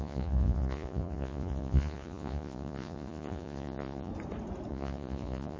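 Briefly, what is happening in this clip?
Bicycle rolling across a bridge deck, with fine ticking from the freewheel.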